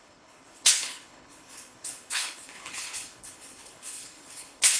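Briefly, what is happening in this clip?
A cat batting a mint in a plastic wrapper across a laminate floor: scattered bursts of crinkly rustling and skittering.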